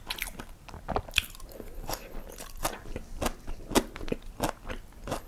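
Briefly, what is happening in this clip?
Close-miked eating.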